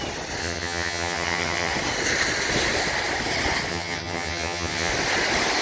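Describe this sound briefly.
Choppy waves breaking and washing up a sandy beach in strong wind, with wind buffeting the microphone.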